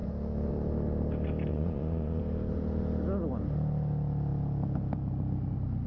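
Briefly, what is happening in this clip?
Motorcycle engine heard from the rider's seat while riding along a winding road.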